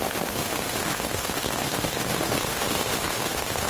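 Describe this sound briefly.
Steady rain falling on tree foliage, a dense, even hiss of drops.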